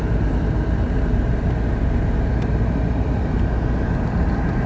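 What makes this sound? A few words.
motorcycle engine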